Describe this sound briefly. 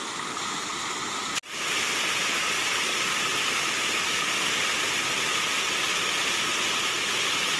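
Muddy floodwater pouring through the spillway notch of a stone masonry weir and rushing down the channel below: a loud, steady rush of falling water.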